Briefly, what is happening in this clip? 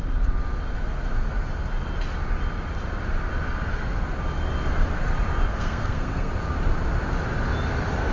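Road traffic noise.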